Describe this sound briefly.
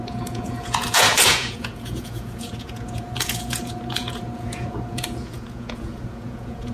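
Clear packing tape being pulled off its roll in short, loud rips, about half a dozen times at uneven intervals, with quieter crinkling and handling of the tape in between.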